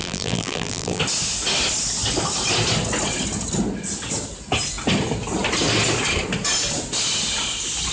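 Loud factory-floor noise from a drawer-slide production line: a steady high hiss with repeated knocks and metal clatter from the machinery.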